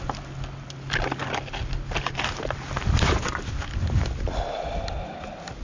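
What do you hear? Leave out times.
Footsteps and scuffs on rock with irregular knocks, under a low rumble of wind buffeting the microphone, and a few short breathy vocal sounds.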